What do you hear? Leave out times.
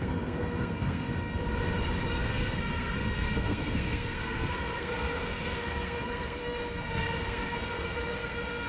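A train moving along the track.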